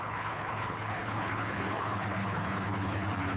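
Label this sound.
engine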